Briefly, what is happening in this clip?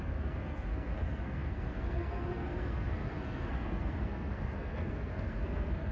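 Afrosiyob high-speed train, a Spanish-built Talgo electric trainset, running slowly past below along the station tracks.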